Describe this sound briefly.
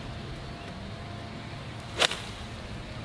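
A golf club striking the ball and turf on a full pitch shot.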